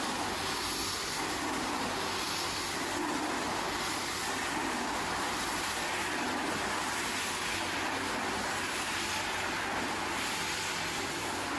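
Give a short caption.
Rotary carpet-scrubbing machine running, its electric motor driving a brush pad that swishes through soapy foam on a rug. The swish swells and eases in a steady rhythm with each back-and-forth sweep.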